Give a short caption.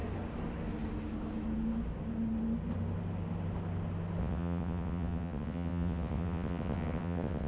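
Off-road vehicle engine running at low revs.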